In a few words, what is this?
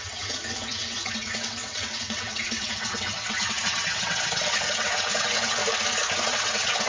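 water tank filling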